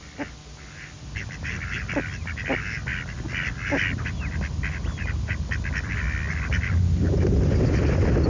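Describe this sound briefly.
A flock of mallard ducks quacking.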